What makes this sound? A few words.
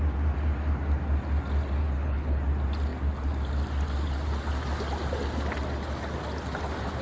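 ship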